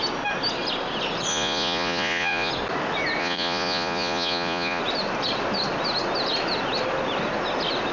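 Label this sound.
duckling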